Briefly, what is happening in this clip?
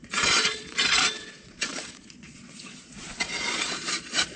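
A small steel spade scraping and shovelling glowing charcoal embers and ash in a stone fire pit, in a series of separate scraping, crunching strokes with light clinks.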